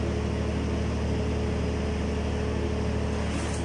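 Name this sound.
generator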